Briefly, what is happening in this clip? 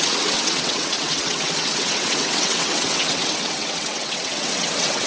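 Heavy rain falling steadily, a dense, even hiss of drops.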